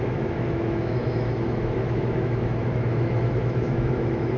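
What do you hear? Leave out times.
A steady mechanical hum with a constant noise bed underneath, holding several fixed tones without change.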